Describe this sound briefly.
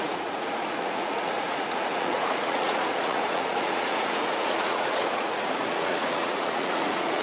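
Whitewater of the Montmorency River swollen with spring runoff, rushing over rock ledges and spillways: a steady, unbroken rush of water with no pauses or changes.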